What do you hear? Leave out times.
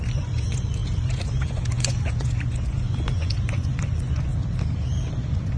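Tasmanian devil joey suckling from a bottle teat: irregular small wet clicks and smacks from its mouth, over a steady low rumble.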